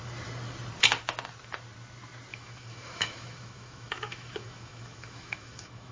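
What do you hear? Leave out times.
Scattered clicks and taps of a hand pop rivet tool being handled and set onto a rivet in a small plastic project case.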